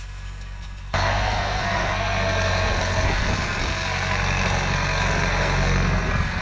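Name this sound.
tractor engine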